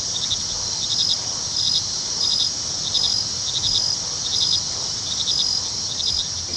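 Night insects, crickets among them, chirping: short trills of a few quick pulses repeating about every half second over a steady high-pitched insect buzz.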